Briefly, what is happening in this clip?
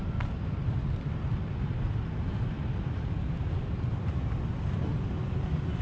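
Steady low outdoor rumble with no clear single source.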